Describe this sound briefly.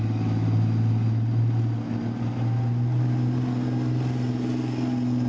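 Challenger armoured repair and recovery vehicle's 26-litre V12 diesel running steadily as the 80-tonne tracked vehicle drives, a deep even hum.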